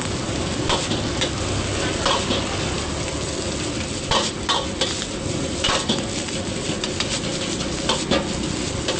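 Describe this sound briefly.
Fried rice sizzling in a wok as it is stir-fried.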